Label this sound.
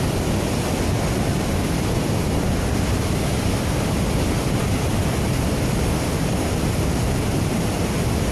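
waterfall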